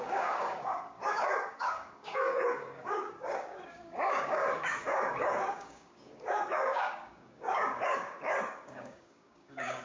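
XL bully dogs in kennel crates barking over and over, roughly one or two barks half a second in uneven runs.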